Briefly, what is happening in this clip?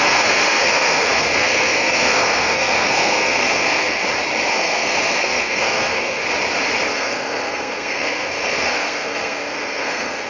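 Motorcycle riding at open-road speed: wind rushing over the microphone.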